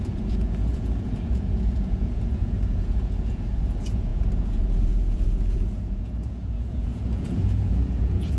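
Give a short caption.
Intercity coach's engine and tyre rumble heard from inside the cabin while under way. The engine note rises a few times as the bus picks up speed.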